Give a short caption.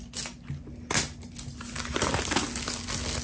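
Clear plastic shrink wrap being pulled off a laptop box and crumpled: continuous crinkling and tearing full of small crackles.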